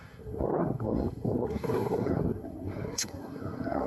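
Wind buffeting the microphone in irregular gusts, with one sharp click about three seconds in.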